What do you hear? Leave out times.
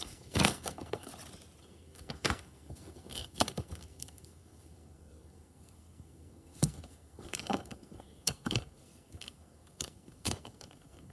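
Wrapper of a random Beyblade booster being torn and crinkled by hand.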